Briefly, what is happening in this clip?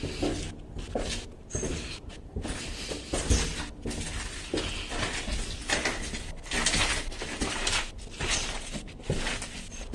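Footsteps scuffing and crunching over a debris-strewn floor in empty rooms, an irregular run of scrapes and light knocks.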